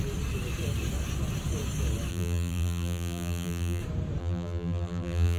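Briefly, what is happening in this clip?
Baitcasting reel cranked steadily by hand, its gears whirring as line winds onto the spool under light tension.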